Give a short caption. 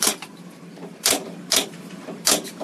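Pneumatic nail gun firing nails into pallet wood.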